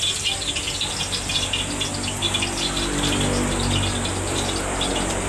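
Garlic sizzling and crackling as it fries in hot cooking oil, a dense stream of fine pops. A low drone swells and fades about halfway through.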